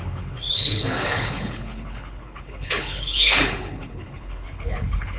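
Chow chow dogs panting during mating, with a short high whine about half a second in and a louder huffing burst about two and a half seconds in.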